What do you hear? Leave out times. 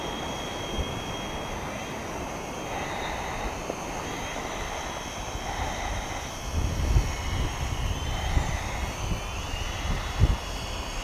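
XK X300 quadcopter hovering in position hold, its propellers giving a steady high whine.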